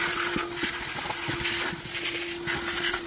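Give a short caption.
Light clicks and knocks as rubbish is picked out of a car's floor well.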